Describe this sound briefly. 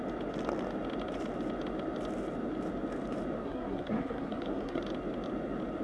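Freight train rolling past at a distance: a steady rushing rumble of steel wheels on rail, with scattered faint clicks and ticks.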